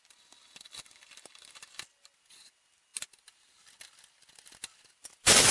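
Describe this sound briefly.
Light clicks and scrapes of a square steel tube being handled and positioned at a drill press.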